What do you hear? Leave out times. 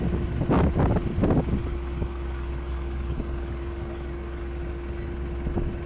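Diesel engines of a Valtra N142 tractor and a Hitachi EX130 excavator running steadily, with a constant hum and a held drone.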